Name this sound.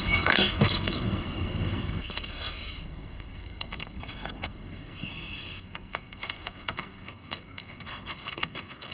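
orbital sander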